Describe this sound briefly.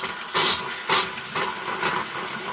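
Bathroom sink faucet running into the basin.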